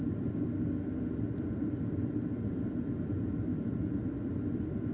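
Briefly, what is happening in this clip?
Steady cabin noise inside a Boeing 737-800 in flight: a constant low rumble of its CFM56 turbofan engines and the air rushing past the fuselage, with a faint steady hum.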